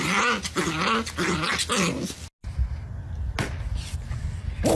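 Small white dog held up under its front legs making a string of wavering growling whines, the 'gremlin mode' noise it makes when picked up this way. After about two and a half seconds it cuts off, leaving a low rumbling background with a single sharp click.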